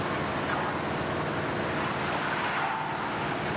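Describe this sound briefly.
Diesel engine of a Komatsu PC490 long-front demolition excavator running steadily under load, over continual crunching and cracking of masonry and rubble breaking and falling as the building is torn down.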